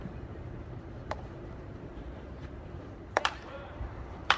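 Sharp, distant cracks of baseball infield practice, one about a second in, a quick pair past the middle and one more near the end, over a steady low rumble.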